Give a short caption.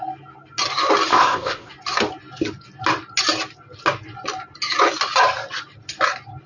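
Metal spoon stirring a thick masala of soya chunks in a pressure cooker, scraping and clinking against the pot's sides. Several spells of scraping come with clinks between them.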